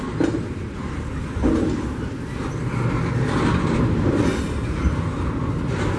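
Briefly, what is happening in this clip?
Double-stack container train of well cars rolling past, a steady loud rumble and rattle of wheels on rail.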